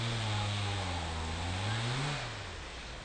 grube louise, cutting wood in the forest